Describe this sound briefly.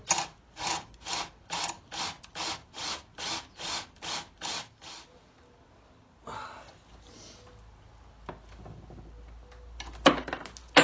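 DeWalt 18V XR cordless drill drilling into a seized stud in a cast-iron exhaust manifold.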